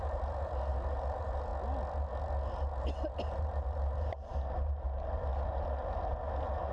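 Wind buffeting the microphone of a handlebar-mounted GoPro on a moving road bike: a steady, loud rumbling rush. A single sharp click about four seconds in.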